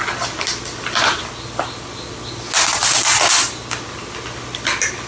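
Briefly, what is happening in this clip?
Calico cat crunching dry treats off the kitchen floor: faint, scattered crisp clicks.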